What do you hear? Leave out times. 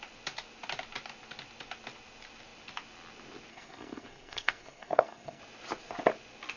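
Scattered clicks and taps with quiet stretches between them: typing on a computer keyboard, and cardboard trading-card boxes being handled, stacked and set down on a table.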